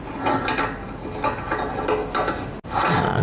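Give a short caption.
Stainless-steel meat grinder head parts clinking and scraping as the perforated cutting plate is fitted and the head is closed by hand: many irregular metallic clicks and clinks.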